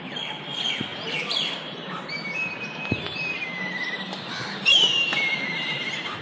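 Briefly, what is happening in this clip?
Several birds chirping and calling in the trees, with short high chirps and whistled notes sliding in pitch.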